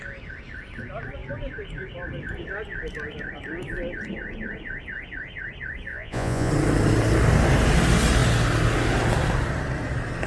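Car alarm warbling rapidly, about four sweeps a second, set off by a thunderclap. About six and a half seconds in it stops abruptly and loud noise of heavy rain and hail takes over, with a low steady rumble beneath.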